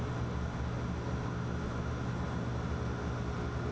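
Laser cutter running while it cuts a plywood sheet: a steady machine hum that cuts in suddenly just after the start.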